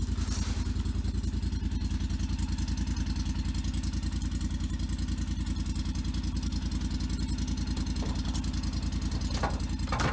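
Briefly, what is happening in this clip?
Steady low drone of a vehicle engine running at an even pace.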